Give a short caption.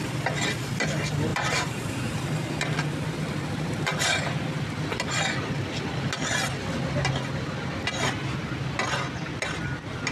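Eggs sizzling on a big flat tawa.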